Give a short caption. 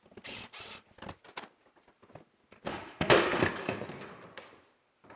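Electric drill-driver working screws on stair rail brackets, running in about half a dozen short bursts.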